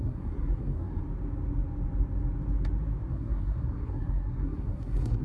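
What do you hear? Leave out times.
Cabin noise of a car driving along a road: a steady low rumble of tyres and engine.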